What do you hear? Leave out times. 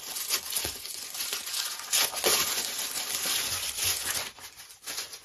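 Thin plastic bag crinkling and rustling as it is pulled open from around a book.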